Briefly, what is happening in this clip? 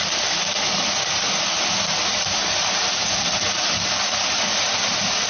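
Cashew pakoda deep-frying in a kadai of hot oil: a steady sizzle with faint scattered crackles.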